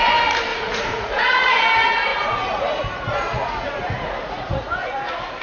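Basketball bounced on a hardwood gym floor several times by a shooter at the free-throw line, over the voices and shouts of a crowd in the gym.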